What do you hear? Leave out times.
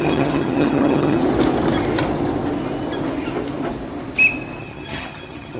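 A vintage electric tram passing over a level crossing: a steady rumble of its wheels on the rails, with two short bright rings.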